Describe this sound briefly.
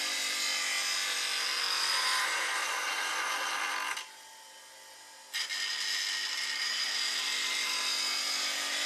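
Bench grinder's white wheel grinding the edge of a steel bowl scraper held flat on a tilting platform.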